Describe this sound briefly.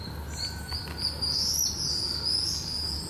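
Small birds chirping and twittering in high, quick, wavering notes for most of the clip, over a faint steady low hum.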